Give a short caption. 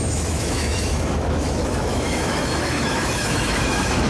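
Short freight train rolling along behind a diesel switcher locomotive.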